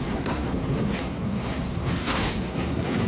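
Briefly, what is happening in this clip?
Cardboard scraping and rustling as an outer shipping box is slid up off the inner product box, in several separate scrapes.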